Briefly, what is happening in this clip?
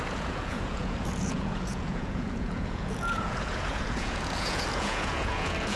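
Steady wind rumbling on the microphone over small waves washing against a rocky shore.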